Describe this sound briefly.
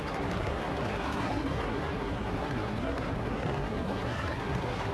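Light aircraft in flight, heard from inside the cabin.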